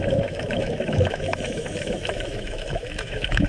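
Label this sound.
water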